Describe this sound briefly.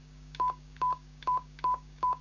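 Jopix GS-60 CB radio giving a short key beep for each press of the microphone's up/down channel buttons.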